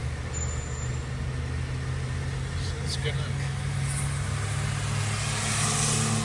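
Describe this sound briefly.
Car engine and road noise heard from inside the cabin while driving in traffic: a steady low hum.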